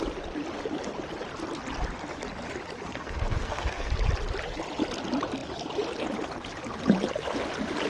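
Fast river current rushing and burbling steadily around a wading angler, with a few low bumps and a single sharp knock about seven seconds in.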